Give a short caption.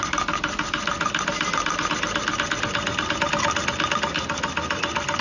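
Kenneth Wells miniature steam traction engine running under steam, its single oscillating cylinder beating out a rapid, steady, even chuff as the flywheel spins.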